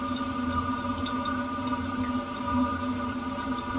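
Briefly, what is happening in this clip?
Toilet cistern refilling after a flush, heard very close: a steady, faint run of water through the fill valve, with a low hum, several higher held tones and scattered faint ticks.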